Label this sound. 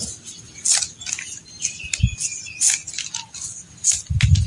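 scissors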